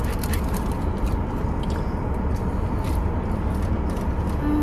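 Steady low rumble of a car interior, with scattered small clicks and paper-wrapper crinkles from people eating burgers and sipping drinks.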